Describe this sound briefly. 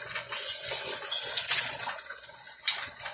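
Seafood-boil broth bubbling in a large stockpot on a gas burner, a faint steady boiling with a low hum underneath. A few faint knocks come through.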